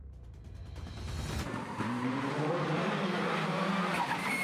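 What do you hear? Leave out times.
Rally car engine revving hard on a tarmac stage, its revs climbing and dropping again and again as it shifts gear, brakes and accelerates, with tyre squeal.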